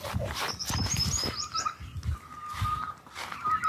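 Birds calling: a quick run of high chirps, then a thin, steady call lasting about two seconds, over a few low thumps about a second in.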